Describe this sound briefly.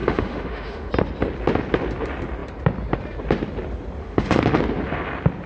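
Aerial fireworks going off.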